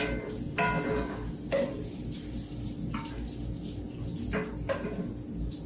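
Sharp clinks of kitchenware, several in the first half, the loudest about a half and one and a half seconds in, over a steady hiss.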